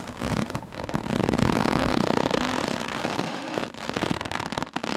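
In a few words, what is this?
rope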